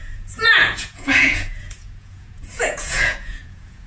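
A woman's sharp, forceful breaths or short vocal bursts, three in about four seconds, the loudest about half a second in. They come with the effort of swinging dumbbells through snatch reps.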